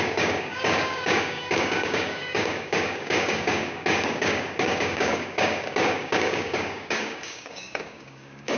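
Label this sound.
fireworks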